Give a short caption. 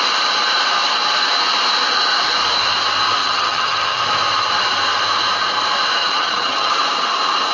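High-pressure air hissing out of a Hatsan Flash PCP air rifle's air cylinder through its opened bleed screw as the cylinder is degassed.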